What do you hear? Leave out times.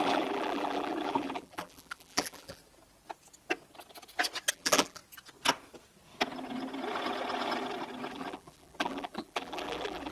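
Bernina B 570 QE sewing machine stitching binding onto a quilted cushion.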